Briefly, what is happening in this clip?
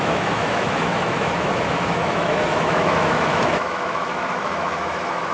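Outboard motor running at low speed with a rush of water.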